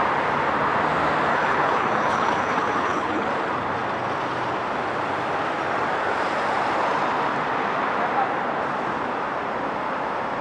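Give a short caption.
Steady city street ambience: road traffic running as a constant wash of noise, with people's voices mixed in.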